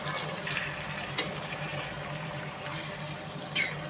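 Onions and freshly added chopped tomatoes frying with a watery sizzle in a metal kadai as they are stirred with a steel spoon. The spoon clinks sharply against the pan twice, about one and a half seconds in and near the end.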